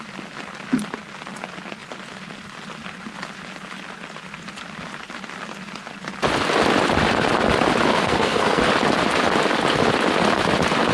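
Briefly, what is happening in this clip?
Rain pattering on a canvas tarp shelter overhead.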